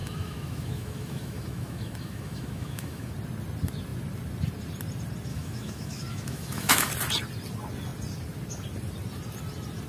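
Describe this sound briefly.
Outdoor ambience: a steady low background rumble with faint, short bird chirps now and then.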